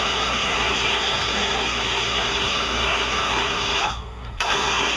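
Mower lift lowering its load: a steady rushing mechanical noise with a low hum. It cuts off about four seconds in and starts again about half a second later.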